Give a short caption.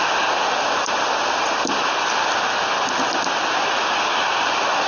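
Great tit at a window feeder: scattered sharp little clicks and taps, single and in quick runs, from its claws and beak on the wooden perch and feeder.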